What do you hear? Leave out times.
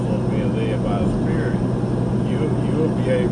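Steady road and engine drone heard inside the cabin of a moving car at road speed, with faint indistinct voice in the background.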